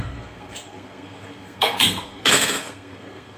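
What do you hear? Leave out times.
Stainless steel pots and utensils clattering as they are handled and set down on a gas stove.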